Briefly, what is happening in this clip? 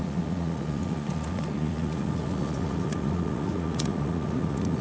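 Steady cabin hum inside an Airbus A330-200 waiting at the gate.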